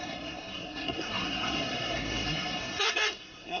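Vehicle horn giving a brief loud blast about three seconds in, over a steady low rumble of heavy trucks' engines idling and moving in a queue on a dirt road.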